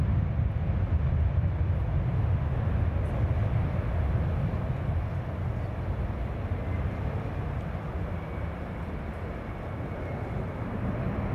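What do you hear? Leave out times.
Embraer KC-390's two IAE V2500 turbofan engines at takeoff power as the jet rolls and climbs away: a steady, deep rumble.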